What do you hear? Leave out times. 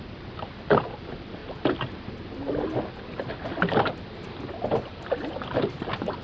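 Small waves lapping and slapping irregularly against a boat's hull, over a steady hiss of wind and water.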